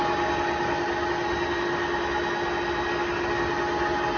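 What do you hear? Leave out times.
DBFQD label slitting and rewinding machine running: a steady mechanical hum with several steady whining tones on top.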